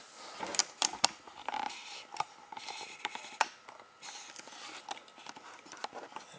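Small handling noises on a work surface: light scratching and rustling with scattered sharp clicks and taps, a cluster of them about half a second in. A faint steady high hum runs underneath.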